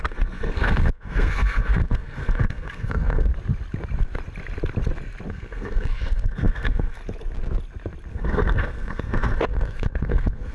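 Pool water sloshing and splashing against a GoPro camera held at the water's surface, a steady run of irregular sharp splashes and knocks.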